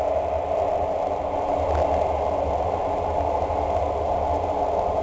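Steady rumble and roar of a train running at speed through a long rail tunnel, heard from inside the carriage, with a faint thin high whine held over it.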